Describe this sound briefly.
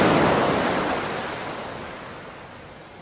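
Small waves washing in over a sandy beach.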